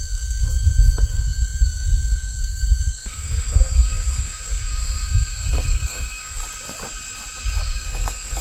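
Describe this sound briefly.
Insect chorus chirring in several steady high tones, with low irregular rumbling underneath.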